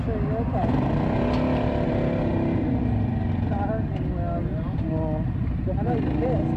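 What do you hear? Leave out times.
A vehicle engine running steadily.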